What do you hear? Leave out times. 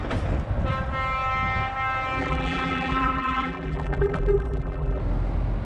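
Lorry air horns sounding as convoy trucks pass.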